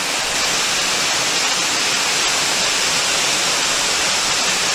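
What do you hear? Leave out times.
Waterfall pouring onto rocks and into a shallow plunge pool: a steady, unbroken rush of falling water.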